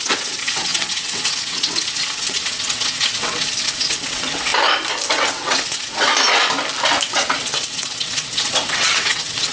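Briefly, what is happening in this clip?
Chicken pieces sizzling in oil in a frying pan, with the clicks and scrapes of tongs turning them.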